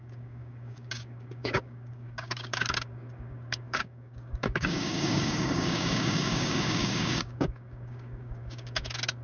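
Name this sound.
butane torch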